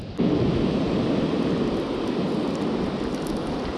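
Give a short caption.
Wind buffeting the microphone at the shoreline, a heavy low rumble mixed with the wash of breaking surf.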